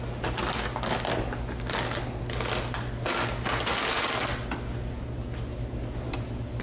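Crinkly rustling of parchment paper and cloth as a parchment-lined cake pan holding a baked sponge cake is handled on a dish towel: a string of short rustles over about four seconds, loudest near the middle, followed by two light clicks.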